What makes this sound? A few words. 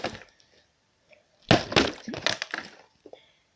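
plastic bottle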